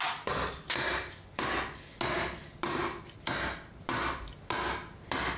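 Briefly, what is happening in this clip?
Broad hatchet chopping the edge of a wooden barrel head on a chopping block, trimming it round.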